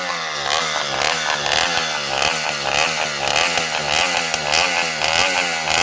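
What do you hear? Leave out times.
Two-stroke kit engine of a motorized bicycle, running loud through its bare exhaust pipe and revved up and down in quick repeated blips of the throttle.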